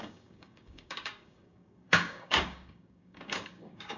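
A string of short knocks and thumps: a few light taps, then two loud sharp thumps about half a second apart just past halfway, and a few more taps near the end.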